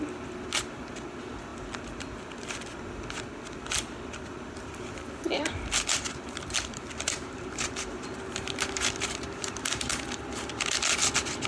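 KungFu dot 3x3 plastic puzzle cube being turned by hand: scattered sharp clicks of its layers snapping round, bunched into quick flurries of turns in the second half.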